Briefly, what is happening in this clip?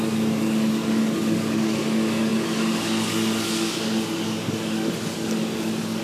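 A steady motor hum of even, unchanging pitch.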